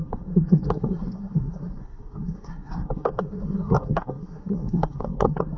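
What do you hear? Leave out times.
Water lapping and splashing against a stand-up paddleboard as it is paddled along a river, a busy run of small irregular slaps and splashes over a steady low rumble.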